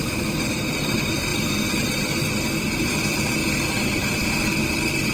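Bandsaw running with its blade cutting steadily through a thick laminated hardwood block in a resaw cut: an even hiss with a steady high whine.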